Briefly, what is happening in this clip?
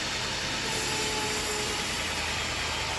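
Band sawmill running, its blade cutting lengthwise through a squared teak beam: a steady mechanical noise.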